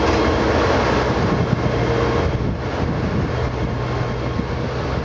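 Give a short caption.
Plasser & Theurer 08-32 Unimat 4S track tamping machine running and rolling slowly along the rails, its diesel engine giving a steady low hum over mechanical rattle.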